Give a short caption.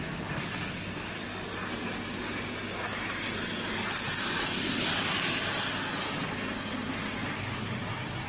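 Bachmann OO gauge Wickham Type 27 trolley running past on the track, the micro motor in its powered wagon whirring.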